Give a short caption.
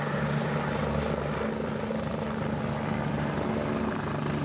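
Eurocopter EC145 twin-turbine helicopter running at full power as it lifts off from the sand, with the steady beat of its rotor blades over the turbine noise.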